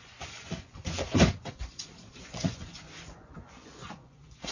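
A few soft knocks and rustles of handling and moving about, the loudest about a second in.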